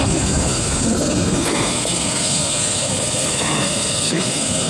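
Camping gas stove burner hissing steadily under a simmering pot. A light click comes near the end as the oven door catch is worked.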